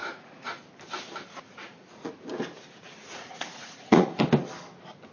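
Handling noise as a MacBook Air is moved about on a tabletop: scattered light clicks and rubbing, then a quick run of three loud knocks a little past the middle.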